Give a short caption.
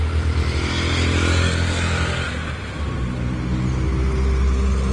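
A motor vehicle passing by on the street.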